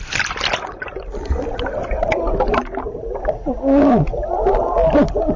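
Water splashing and gurgling around an action camera dipped into cold water, heard muffled and bubbling, with low moaning sounds that slide in pitch.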